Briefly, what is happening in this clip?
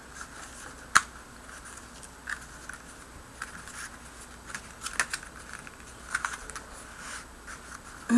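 Cardstock strips being pushed and slid over and under one another as the last strip is woven into a paper lattice: scattered light clicks and scrapes over a steady hiss.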